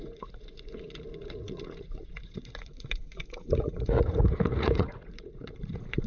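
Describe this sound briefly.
Muffled underwater water noise picked up by a submerged camera: constant sloshing and gurgling.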